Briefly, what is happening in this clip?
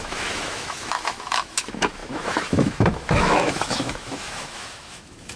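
A thick duvet and bedding rustling as someone moves about in bed.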